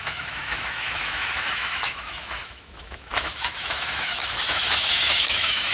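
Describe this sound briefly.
LEGO Technic RC tracked vehicle crawling through a shallow muddy puddle, its tracks churning and splashing the water.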